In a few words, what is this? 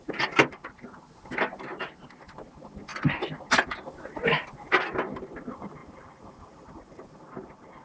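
sheet metal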